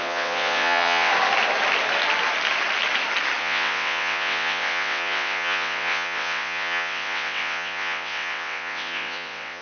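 Congregation applauding: a dense patter of many hands clapping that slowly fades away over about ten seconds.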